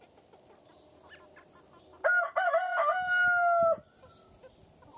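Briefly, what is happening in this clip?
Free-range chicken flock.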